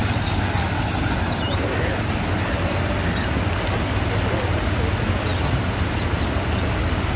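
Steady outdoor background noise: an even hiss over a low, steady hum, with no distinct events.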